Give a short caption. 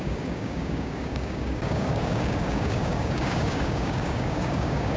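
Steady rain falling on leaves and vegetation: a constant hiss with scattered small drop ticks.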